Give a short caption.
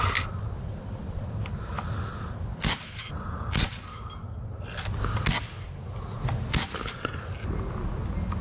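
BB gun being handled and fired: a string of sharp clicks and snaps.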